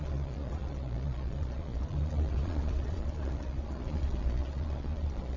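Steady low rumble of a moving bus, engine and road noise heard from inside the cabin.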